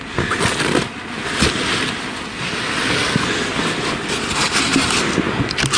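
Rustling and handling noise: stiff clothing fabric and dry leaves shifting, with scattered small clicks and two sharp knocks near the end.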